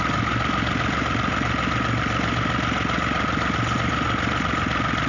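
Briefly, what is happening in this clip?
Tractor diesel engine running steadily under load while it pulls a rotavator through orchard soil, with a steady high whine over the engine.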